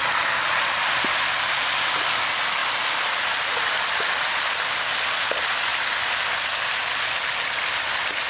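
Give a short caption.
Iguana meat and freshly added tomato, onion and sweet pepper sizzling loudly in hot oil in a frying pan, a steady hiss, with a fork stirring and clicking against the pan now and then.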